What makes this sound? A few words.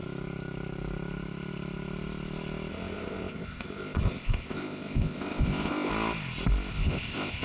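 motorcycle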